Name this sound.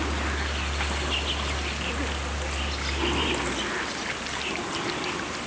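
animal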